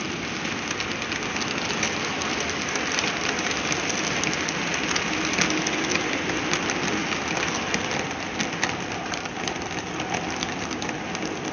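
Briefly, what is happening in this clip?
HO-scale model trains running on the layout's track: a steady rattling rush of small wheels on rails, full of fine clicks.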